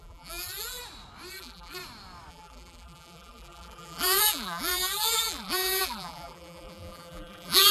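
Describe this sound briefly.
Kyosho GT2 radio-controlled car driven up and down the street, its motor revving with pitch rising and falling. It is loudest in a few close passes.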